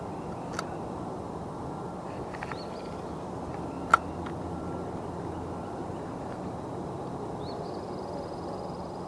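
A few sharp clicks from handling a spinning reel, the loudest about three and a half seconds in, over a steady outdoor hiss with faint bird calls, one a short buzzy trill near the end.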